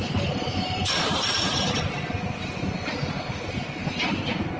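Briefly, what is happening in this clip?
Shipyard work-site din in a dry dock.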